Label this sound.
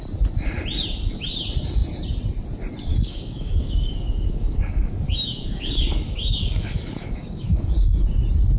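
songbird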